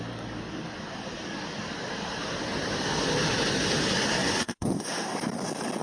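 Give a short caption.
Freightliner Class 66 diesel locomotive approaching and passing close at speed.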